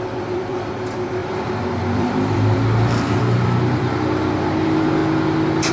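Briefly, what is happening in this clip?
A Sanriku Railway diesel railcar's engine, heard from inside the car.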